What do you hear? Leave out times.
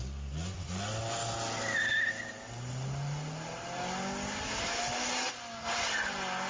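Honda CRX del Sol VTi's 1.6-litre VTEC four-cylinder accelerating hard as the car pulls away.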